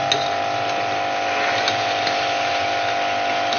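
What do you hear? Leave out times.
A steady buzzing hum at one fixed pitch, with a few light clicks of a metal spatula against the pot as chicken pieces are turned in it.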